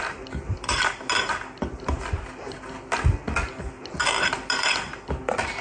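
Hands rolling soft dough into a rope on a marble pastry board, a faint rubbing broken by scattered knocks and several sharp, briefly ringing clinks of hard things against the stone board.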